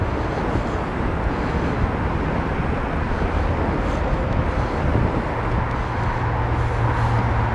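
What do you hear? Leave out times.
Fat bike riding over a packed snow trail: a steady rolling rush of the wide tyres on snow, mixed with wind on the microphone.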